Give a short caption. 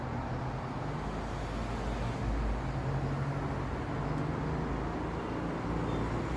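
Steady outdoor traffic noise, with vehicle engines running and passing and the low engine hum swelling at times.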